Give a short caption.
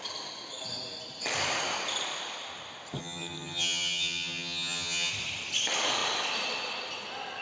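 Badminton rally in an echoing sports hall: several sharp racket strikes on the shuttlecock, each ringing on, with high squeaks between them.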